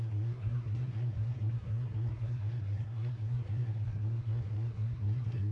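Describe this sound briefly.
Rally car engine idling steadily at the stage start line.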